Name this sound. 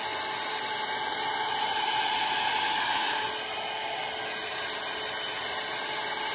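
hair dryer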